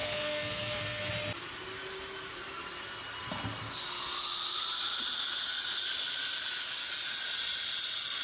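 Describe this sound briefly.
Linear-ATC CNC router.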